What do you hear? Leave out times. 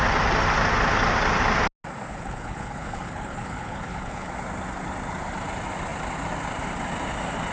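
Heavy prime-mover trucks' diesel engines running, heard in three clips with abrupt cuts between them.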